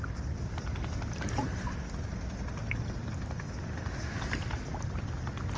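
Mute swan feeding with its bill in shallow water: small splashes, drips and clicks as it dabbles for grain, over a steady low rumble.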